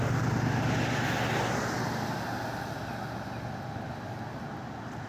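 Road traffic: a passing car, loudest about half a second in, fading steadily as it moves away.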